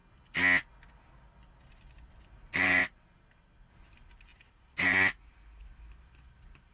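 Electric desoldering gun's vacuum pump buzzing in three short bursts about two seconds apart, each one sucking molten solder out of a solenoid pin on the ABS module's circuit board.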